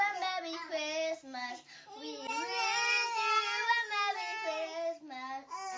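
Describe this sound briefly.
A young girl singing into a toy microphone, holding high notes and sliding between them.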